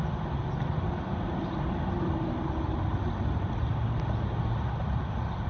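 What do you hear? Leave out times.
Steady low outdoor rumble of road traffic.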